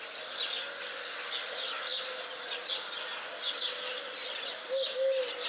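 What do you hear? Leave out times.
Many birds chirping and twittering in a dense chorus.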